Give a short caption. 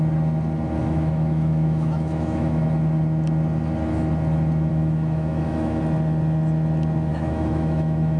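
Boeing 737 jet engines heard from inside the cabin during the climb after takeoff: a steady drone made of several held tones over a low rumble.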